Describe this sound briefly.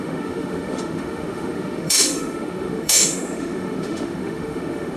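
Hand hammer striking a red-hot coil-spring steel bar on an anvil while forging a chisel.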